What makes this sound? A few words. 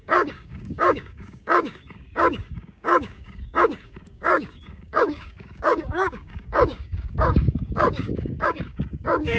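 dog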